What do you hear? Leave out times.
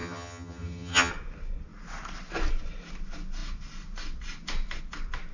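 Metal clinks and light ticks of a greased quill stem being handled and slid down into the steel steerer of a threaded headset.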